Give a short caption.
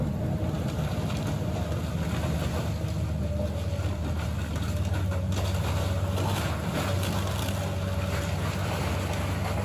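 Komatsu hydraulic excavator demolishing a building: the diesel engine runs steadily with a constant whine, and breaking debris gives irregular cracks and knocks.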